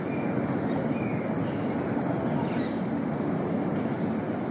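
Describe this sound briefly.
Rainforest ambience: one insect holds a steady, high-pitched drone throughout, with many short bird chirps scattered over it, all above a constant low rushing noise.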